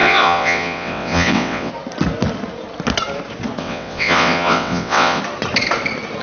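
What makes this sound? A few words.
badminton rally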